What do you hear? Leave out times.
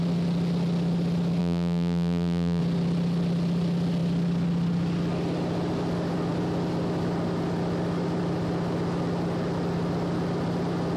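Seaplane's piston engine and propeller, a loud steady drone heard from inside the cabin in cruise flight.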